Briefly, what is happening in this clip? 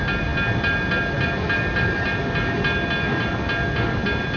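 CNR 2-8-0 steam locomotive #2141 rolling slowly in with its train, giving a steady rumbling running noise. Several thin, steady high ringing tones sit over the rumble.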